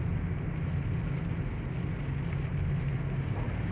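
Steady engine and tyre noise from inside a moving car's cabin on a wet road, with rain on the car.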